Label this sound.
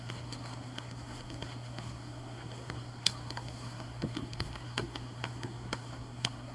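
hand tools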